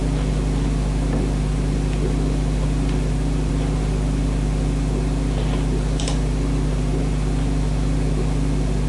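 Old desktop computer running with a steady low hum. Two brief mouse clicks, one about six seconds in and one near the end.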